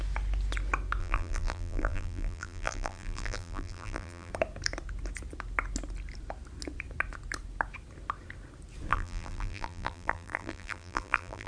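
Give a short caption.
Wet mouth clicks and lip smacks from words mouthed without voice right at a furry-windscreened microphone, a dense, irregular patter of small clicks.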